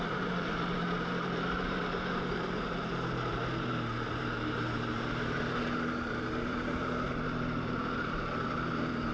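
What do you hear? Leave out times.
Personal watercraft engine running hard to pump water through the hose to a Flyboard, its engine speed stepping up and down several times, over a steady rush of water and wind.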